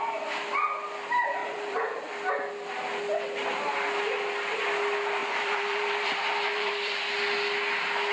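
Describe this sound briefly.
Pet grooming blower running with a steady hum and rush of air.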